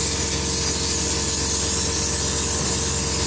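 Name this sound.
hiss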